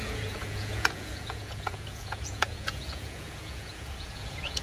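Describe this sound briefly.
Scattered light clicks and taps of a plastic toy train being handled while its battery cover is unscrewed and taken off.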